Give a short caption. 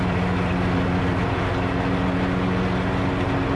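Zero-turn riding mower (Hustler FasTrak, 54-inch deck) running at full throttle with its blades cutting tall grass: a loud, steady engine drone over the rush of the deck.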